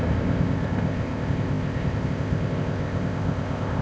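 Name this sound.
siren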